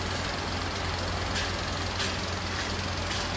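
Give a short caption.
A steady low mechanical drone with a hum, with a few faint clicks scattered through it.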